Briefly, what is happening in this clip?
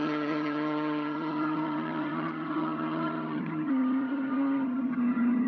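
Several cars passing one after another at speed, engines held at high revs.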